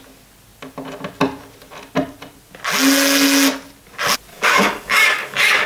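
Bosch IXO cordless screwdriver driving a screw through a leather strap into plywood: one steady run of about a second near the middle, then a few short bursts as the screw is driven home. Light clicks and taps before it.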